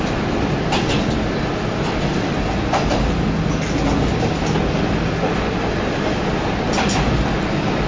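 KiHa 200 diesel railcar running along the line, heard from inside the car: a steady rumble of engine and wheels on rail, with a few sharp clacks as the wheels cross rail joints.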